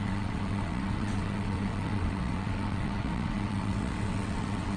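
Steady low electrical hum from a handheld laser welding machine's cabinet running idle, with a few even low tones and no welding being done.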